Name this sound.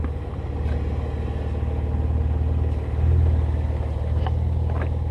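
jeep engine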